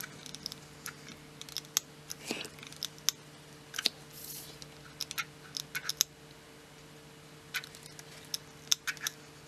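Hot glue gun clicking irregularly as its trigger is squeezed to run a bead of glue around a cardboard circle, with a faint steady hum underneath.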